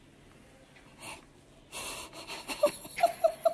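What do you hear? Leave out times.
A person laughing.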